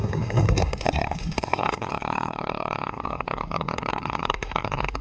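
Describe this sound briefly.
Honda Foreman 500 ATV's single-cylinder engine running as the quad ploughs through deep water.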